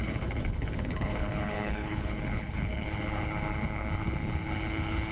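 Yamaha RX-King's two-stroke single-cylinder engine running steadily through its packing-power aftermarket exhaust while cruising, over a low wind rumble on the microphone.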